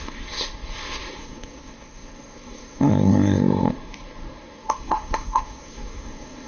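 A sleeping chow chow snoring once, a steady, low-pitched snore lasting under a second about halfway through. Near the end come four quick, sharp clicks, the loudest sounds here.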